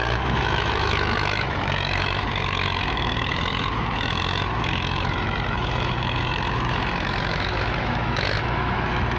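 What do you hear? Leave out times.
Two Belarus tractors' diesel engines running hard together under heavy load, straining to haul a stuck, overloaded sugarcane trolley.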